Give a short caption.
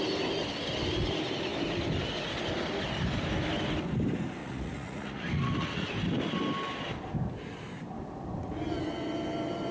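Radio-controlled model Volvo A40G articulated dump truck driving across gravel and dirt.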